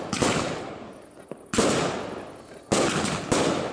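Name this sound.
fireworks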